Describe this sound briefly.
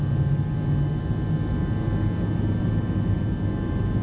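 Steady cockpit noise of an Avro RJ100 in the climb: a constant rush of airflow and drone from its four turbofan engines at climb power, with several thin steady whines above it.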